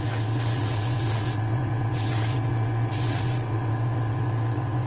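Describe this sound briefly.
Airbrush spraying 2K urethane clear coat onto a diecast truck body.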